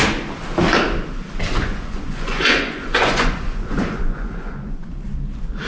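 Footsteps on a gritty floor, one short crunching step about every 0.7 s, with a longer scrape near the end.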